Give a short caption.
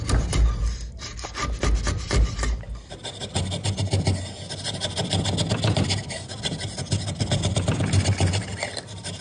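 Drawknife shaving curls of wood off a wooden cane shaft, a rasping scrape with each stroke, repeated over and over.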